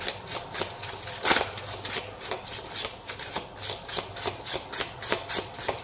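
A tarot deck being shuffled in the hands: a quick, irregular run of soft card slaps and flicks.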